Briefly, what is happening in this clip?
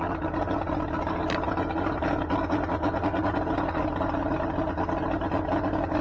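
Mercury Black Max 135 hp oil-injected two-stroke V6 outboard running steadily out of the water on a garden-hose flush hookup, warming up after a cold start and smoking from the exhaust.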